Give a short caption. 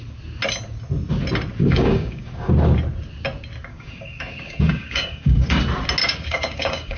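Metal bolts, nuts and mounting brackets clinking and knocking together as they are handled and fitted onto a boat trailer frame.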